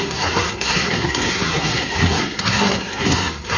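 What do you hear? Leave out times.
A cow being hand-milked into a metal pail, the milk squirting into the bucket in short streams, over a steady low rumble that swells and fades.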